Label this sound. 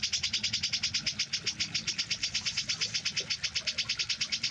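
bulbul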